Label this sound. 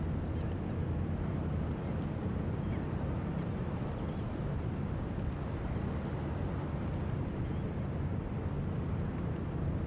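wind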